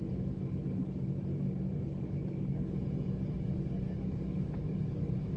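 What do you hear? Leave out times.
Airliner cabin noise during taxi.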